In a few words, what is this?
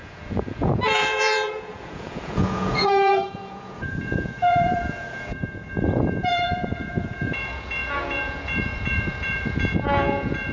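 train horn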